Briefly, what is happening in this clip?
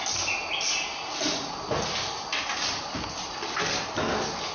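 A big hooked fish splashing at the water's surface in a series of short bursts as it is played on a fishing rod.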